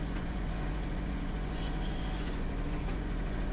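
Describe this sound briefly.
Mahindra 1626 compact tractor's diesel engine running steadily under the backhoe work.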